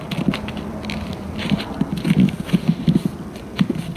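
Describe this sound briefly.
A small piece of paper being folded and creased hard by hand on a glass tabletop: irregular crinkling and scraping rustles with light taps as fingers press the folds flat.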